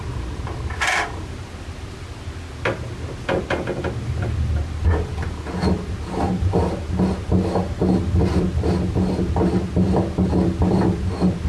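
Chrome cover of a single-lever kitchen faucet being unscrewed by hand in short twists: its metal threads scrape and click, settling into a rhythm of about three strokes a second. A brief hiss comes about half a second in.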